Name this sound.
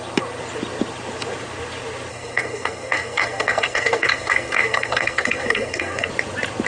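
applause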